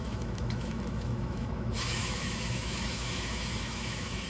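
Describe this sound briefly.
Stir-fry sizzling in a smoking-hot wok.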